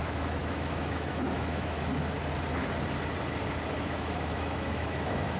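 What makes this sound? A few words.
traffic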